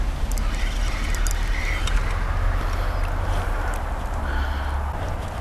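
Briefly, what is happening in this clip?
Spinning reel being cranked while fighting a hooked fish, with its gears whirring in fits under a heavy low rumble of handling and wind noise on the camera microphone.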